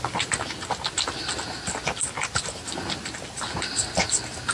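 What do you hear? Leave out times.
Dog eating from a bowl: faint, irregular wet clicks of her mouth working the food.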